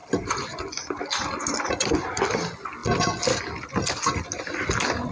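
Eating rice and fish curry by hand from plates: wet mixing and chewing noises, with irregular small clicks and taps against the plates.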